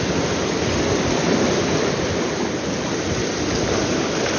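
Sea surf washing steadily around the concrete tetrapods of a breakwater.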